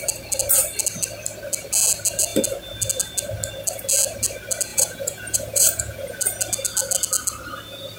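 Soldering iron tip working over the metal shield of a phone logic board: faint, rapid high-pitched crackling and clicking, with a sharper click about half a second in and another near the end.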